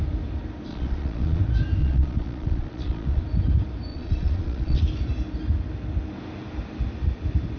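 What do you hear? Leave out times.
311 series electric train pulling away from the station platform.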